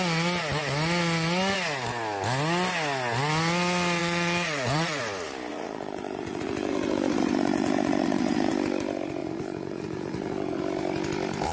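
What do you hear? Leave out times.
STIHL MS 382 two-stroke chainsaw cutting through logs, its engine running at full throttle with the pitch dipping and recovering again and again as the chain loads in the wood.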